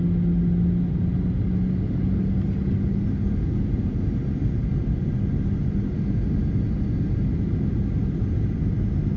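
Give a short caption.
Jet airliner cabin noise at a window seat in flight: the steady roar of the engines and airflow.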